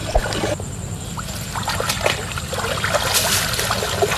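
A net loaded with water hyacinth being hauled out of shallow water, with water trickling and splashing off it and small crackles. A single sharp click about half a second in is the loudest sound.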